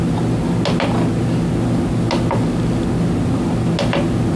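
Tactile push buttons on an FG-100 DDS function generator's front panel clicking three times, each press a quick double click, while the waveform menu is stepped through.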